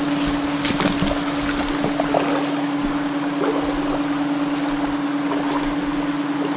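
A small water pump's motor running with a steady hum, drawing creek water through tubing to an environmental DNA filter, over the rush of the stream.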